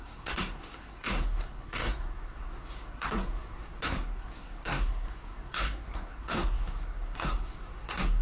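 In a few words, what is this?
clicks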